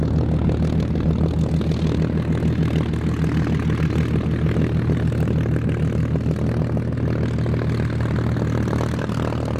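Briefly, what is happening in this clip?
Rolls-Royce Griffon 37-litre V12 of a Supermarine Spitfire Mk.XVIIIe running at low power as the fighter taxis, a deep, steady engine rumble with its propeller.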